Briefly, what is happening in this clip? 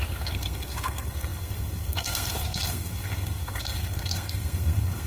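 Soaked split moong and urad dal being tipped and pushed by hand from a plastic bowl into a steel mesh strainer: faint wet squishing and pattering.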